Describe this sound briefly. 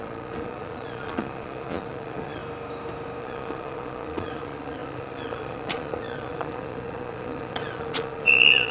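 Railway platform ambience: a steady hum from a standing passenger train, with scattered light footsteps and small bird chirps.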